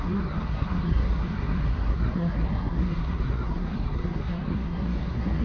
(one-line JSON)
{"title": "光復公園, Hsinchu City - Birds call", "date": "2017-09-21 05:49:00", "description": "in the park, Birds call, Binaural recordings, Sony PCM D100+ Soundman OKM II", "latitude": "24.80", "longitude": "120.99", "altitude": "32", "timezone": "Asia/Taipei"}